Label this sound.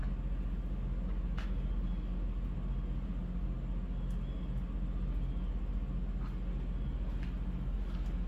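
drone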